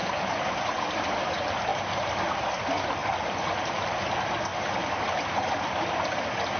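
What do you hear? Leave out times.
Steady rush of water flowing through a corrugated culvert.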